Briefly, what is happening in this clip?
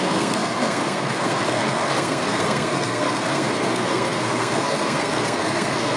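Electric kitchen blender switched on and running at full speed.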